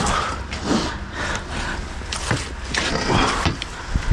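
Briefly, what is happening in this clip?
A long rusty iron pole scraping and knocking against stone coping and brick paving as it is dragged over a wall and along the ground.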